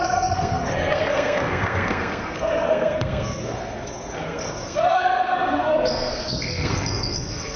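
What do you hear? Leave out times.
Live sound of a basketball game in a large gym: a basketball bouncing and hitting the hardwood court again and again, with players' voices shouting and calling out in the hall.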